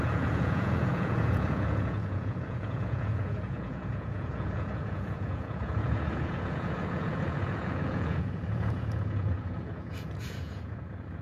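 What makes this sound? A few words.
truck engine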